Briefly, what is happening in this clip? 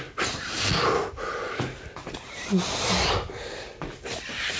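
A man breathing hard and fast under heavy exertion.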